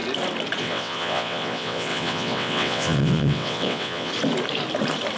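Steady trickling of water, with a short low murmur about two and a half seconds in.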